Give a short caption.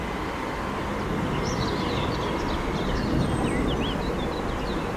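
Electric multiple unit pulling away along the track, its traction motors giving a faint whine that rises slowly in pitch over a steady rumble as it accelerates and recedes. Birds chirp over it through the later part.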